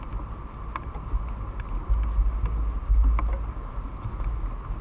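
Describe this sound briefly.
Wild boar rooting and shuffling through dry leaf litter.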